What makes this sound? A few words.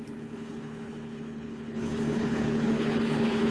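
machine hum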